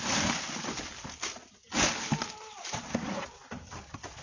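Crackly rustling and clattering in a goat pen, with a few sharp knocks.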